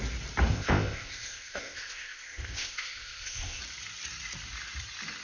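Battery-powered toy snake wriggling across a tile floor, its motor and jointed plastic body making a steady rattling hiss. A few dull thumps come in the first second.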